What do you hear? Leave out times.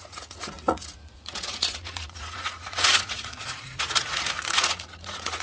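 Parchment paper crinkling and rustling as it is creased and pressed into a square metal cake pan, with light clicks of paper and fingertips against the pan.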